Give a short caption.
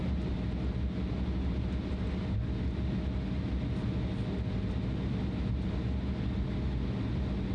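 Cabin noise of an Embraer E170 regional jet taxiing after landing: a steady low rumble from its engines at idle, with a constant low hum running through it.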